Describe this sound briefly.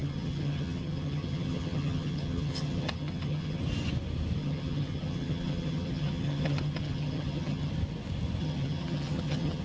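Jet airliner's engines at takeoff thrust, heard from inside the cabin during the takeoff roll, with the rumble of the wheels on the runway: a loud, steady low noise with a faint steady whine over it.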